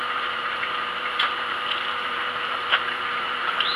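Three light clicks from a steel tape measure being pulled out and handled, over a steady hum and hiss.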